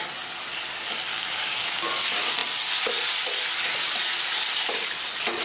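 Quartered tomatoes frying and sizzling in hot oil with sautéed onions and green chillies as a wooden spatula stirs them through the pan. The sizzle grows stronger about two seconds in.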